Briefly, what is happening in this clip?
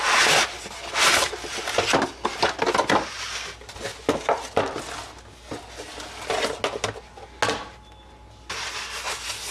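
Cardboard box being opened by hand and its cardboard packing slid out: irregular scraping, rubbing and rustling of cardboard, with a few sharp knocks.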